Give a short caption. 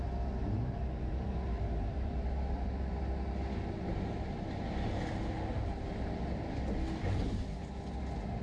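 Komatsu PC78 excavator's diesel engine running steadily under hydraulic load, heard from inside the cab.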